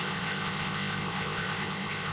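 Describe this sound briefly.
Peterson 5710C horizontal grinder running at work grinding wood waste, a loud, steady engine drone.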